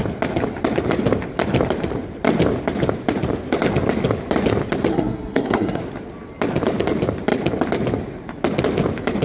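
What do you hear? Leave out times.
Fireworks display.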